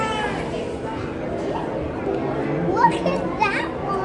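Young children's voices calling out excitedly, with a couple of high, rising exclamations about three seconds in, over the murmur of other visitors in a large echoing hall.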